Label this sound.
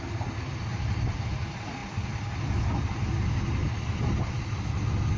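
tracked vehicle engine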